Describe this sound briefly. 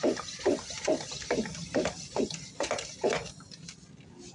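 Hand pump of a handheld pressure sprayer bottle being worked up and down, building air pressure in the bottle.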